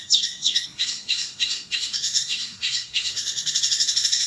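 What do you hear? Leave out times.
Long-tailed shrike (cendet) singing loudly.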